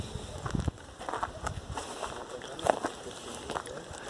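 Footsteps on dry dirt and grass, with irregular light knocks and rustles from the handheld camera.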